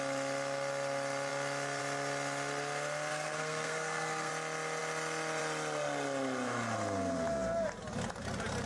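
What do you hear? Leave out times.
Portable fire pump's engine running at idle.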